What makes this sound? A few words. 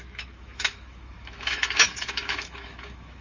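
hand tools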